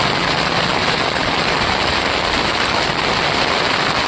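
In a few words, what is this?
rain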